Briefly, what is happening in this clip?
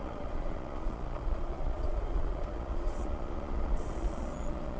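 Car engine and road noise heard from inside the moving vehicle: a continuous low rumble whose engine note shifts a few times.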